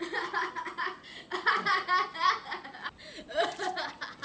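Laughter: a person laughing in quick repeated pulses, in a few separate spells.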